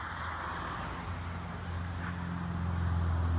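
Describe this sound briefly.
Motor vehicles running and passing on a road.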